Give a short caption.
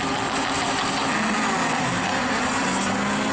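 Several race car engines revving together on the starting grid, their pitches rising and falling and overlapping.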